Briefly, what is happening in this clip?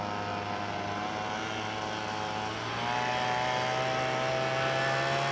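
Powered paraglider (paramotor) engine and propeller droning overhead.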